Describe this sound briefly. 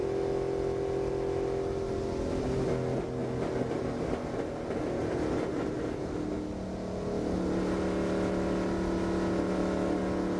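Stock car's V8 engine running hard at speed, heard from inside the cockpit, a steady, sustained note.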